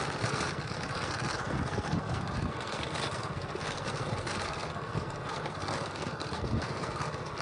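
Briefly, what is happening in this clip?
Engine of a moving vehicle running steadily, with rough low rumble and wind noise on the microphone.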